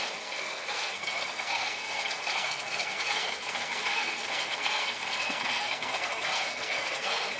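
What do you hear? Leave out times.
An engine running steadily at idle, with a fast even pulsing.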